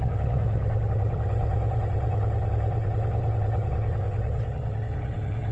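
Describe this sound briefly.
2022 Audi S4's 3.0-litre turbocharged V6 idling after a cold start, heard at the exhaust with the factory sport resonator.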